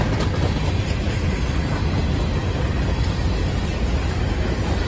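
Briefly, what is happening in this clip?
Long freight train rolling past.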